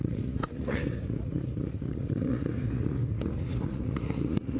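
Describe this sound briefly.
Off-road enduro motorcycle engine running as the bike rides a rocky dirt trail.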